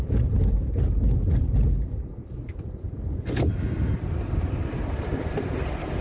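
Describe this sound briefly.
Car noise heard from inside the cabin as the car slows into a toll-gate lane.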